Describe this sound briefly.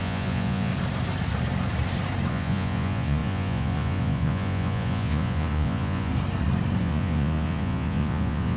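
1965 Ford Falcon's inline six-cylinder engine idling steadily.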